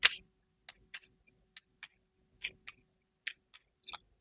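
Board-game cards being shuffled by hand: a faint series of short, sharp clicks at an uneven pace, about two or three a second, the loudest just after the start.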